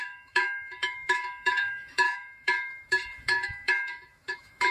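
A large bell hung from a grazing cow's neck, clanging unevenly at about three strikes a second as the cow moves its head, each strike ringing on briefly.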